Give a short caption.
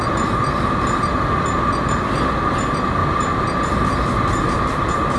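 Motorcycle riding at a steady speed: engine and wind noise run on evenly, with a constant high whine over them.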